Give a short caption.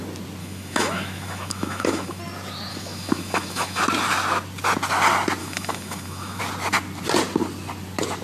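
Tennis racket strings striking the ball and the ball bouncing on the court.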